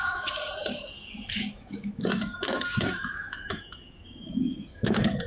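A few light clicks and knocks of handling, the sharpest about four and a half seconds in, over a faint thin steady tone.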